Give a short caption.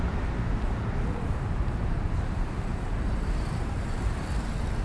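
City road traffic heard from the sidewalk: a steady rumble of passing cars and buses.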